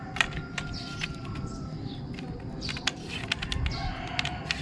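Small metallic clicks and scrapes of a threaded metal butt cap being handled and screwed back onto the end of a carbon fishing pole, the clicks coming more often in the second half. Birds call faintly in the background.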